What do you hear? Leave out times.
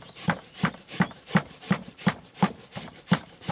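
Food prep on a wooden board.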